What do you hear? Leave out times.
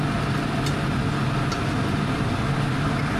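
A steady low hum with a hiss over it and a couple of faint ticks, from a lidded wok of cola chicken wings simmering on a gas burner as the sauce reduces.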